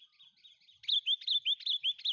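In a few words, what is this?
bulbul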